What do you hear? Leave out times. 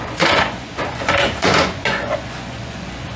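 Food-prep clatter on a wooden cutting board: a kitchen knife and hands knocking on the board, and bowls and plastic containers being handled, in scattered sharp knocks and clicks.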